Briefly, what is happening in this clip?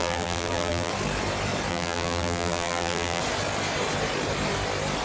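A spiral duct machine's circular saw blade cuts through a rotating steel spiral duct, making a loud, steady grinding noise with a constant high-pitched whine over a low motor hum.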